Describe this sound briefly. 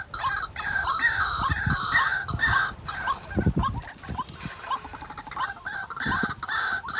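White-breasted waterhens calling.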